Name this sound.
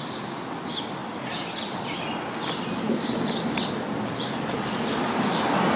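bird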